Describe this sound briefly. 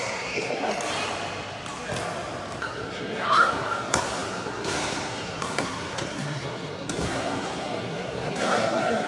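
Badminton rally: a string of sharp racket strikes on the shuttlecock, with players' footsteps on the court and voices in the background.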